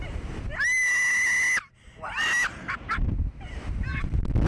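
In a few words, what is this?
scream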